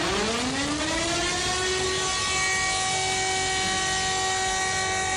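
Emergency-alert alarm sound with a civil-defence-style siren that winds up in pitch over about two seconds and then holds a steady wail, over a constant noise bed. The alarm repeats in cycles of roughly six and a half seconds, each broken by a short drop-out.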